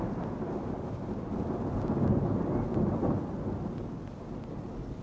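A long roll of thunder, swelling to its loudest about one and a half to two and a half seconds in and then dying away, over steady rain.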